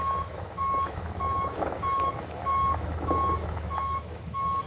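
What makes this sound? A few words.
backup alarm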